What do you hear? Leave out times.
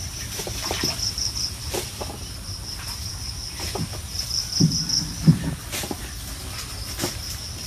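Insects chirring in a steady, rapidly pulsing high trill with short breaks. A few dull knocks from the small wooden boat come through here and there.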